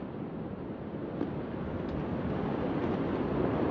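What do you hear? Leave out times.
Steady outdoor rushing noise that grows louder.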